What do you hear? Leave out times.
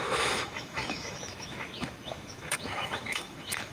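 A person eating chicken and rice by hand at close range: soft chewing and wet lip smacks.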